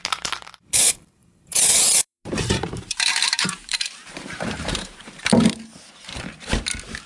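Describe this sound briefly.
Aerosol spray-paint hiss in several bursts.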